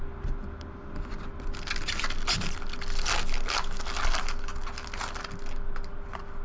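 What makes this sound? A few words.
foil wrapper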